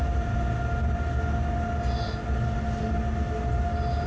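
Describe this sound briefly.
Locomotive running light along the track, heard from inside the cab: a steady low rumble of wheels on rail with a few steady whining tones and an occasional click.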